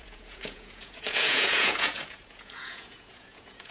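Handling noise from a quilted faux-leather purse and its metal chain strap being adjusted: light rustling and clicks, with one louder rustle about a second in.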